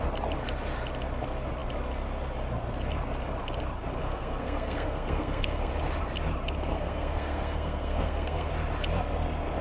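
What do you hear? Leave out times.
KTM 390 Adventure's single-cylinder engine running steadily as the motorcycle climbs a rocky off-road trail, with scattered clicks and knocks from the bike going over loose rocks.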